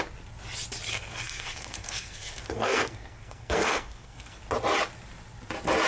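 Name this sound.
putty knife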